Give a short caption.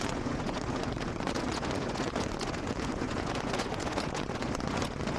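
Motorcycle engine running steadily at highway speed, around 58 mph, under heavy wind noise on the microphone.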